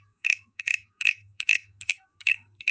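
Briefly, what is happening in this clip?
Small hand-held wooden croaking frog (frog guiro) played with its wooden stick.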